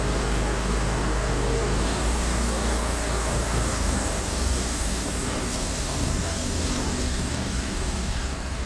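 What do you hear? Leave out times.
Wood-Mizer LT15 Wide portable bandsaw mill running, its band blade sawing lengthwise through an ash log. The drone is steady but changes abruptly a few times.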